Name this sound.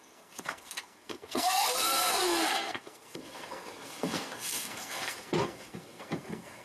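drill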